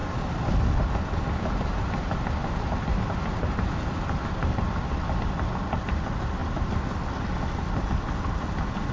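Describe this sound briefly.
A car driving over a bridge, heard through an open window: a steady low rumble of tyres and engine with rushing air.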